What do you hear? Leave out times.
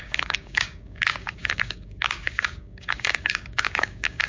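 A Kinder Joy plastic egg being handled and opened: the plastic shell clicks and cracks apart, and its foil seals and wrapper crinkle and tear as they are peeled off. Dense runs of small clicks and rustles with short pauses between.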